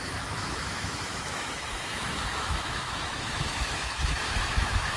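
Steady hiss of a pond fountain's jet spray falling back onto the water, with uneven low rumbles underneath.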